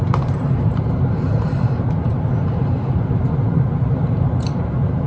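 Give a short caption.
Eating with a spoon from a small plastic cup: scattered clicks and taps of the utensil against the plastic, with chewing, over a steady low hum.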